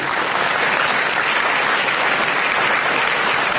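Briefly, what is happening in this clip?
Large seated audience clapping steadily in a big hall, welcoming a speaker to the stage.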